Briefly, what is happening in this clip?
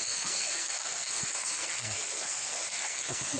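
Steady rush of a shallow forest stream, with a steady high-pitched hiss above it and a few footsteps on gravel and dead leaves.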